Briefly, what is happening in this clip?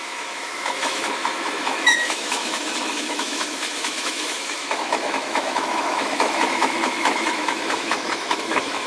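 Running sound of a KiHa 185 series diesel railcar from the cab, played back sped up: a steady rushing hiss with no deep rumble.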